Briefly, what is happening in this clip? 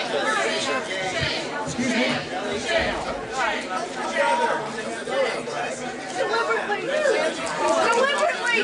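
Many people talking over one another at once: a steady hubbub of overlapping voices in which no single speaker stands out.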